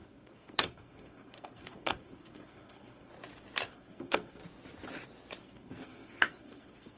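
Panini Mosaic basketball trading cards being flicked through by hand, one at a time: soft card slides and about six short, sharp card snaps spread unevenly through a quiet stretch.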